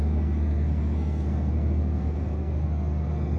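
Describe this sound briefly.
Inside an Irish Rail 2800 class diesel multiple unit on the move: a steady low drone from the railcar's diesel engine under the running noise of wheels on rail.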